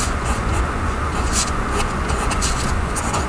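Felt-tip marker writing on paper: a run of short, faint strokes over a steady low hum.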